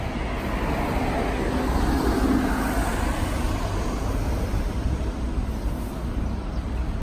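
Road traffic noise: a steady rumble of tyres and engines, swelling as a vehicle passes about two and a half seconds in.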